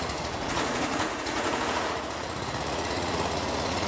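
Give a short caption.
A 1979 John Deere 214 garden tractor's single-cylinder Kohler engine runs loud and steady, its speed rising and falling several times. It is running on a carburetor the owner calls worn out.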